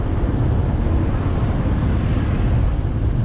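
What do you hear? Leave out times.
Wind buffeting the microphone during a ride along a road, over steady road and engine noise, with passing vehicles swelling up briefly a few times.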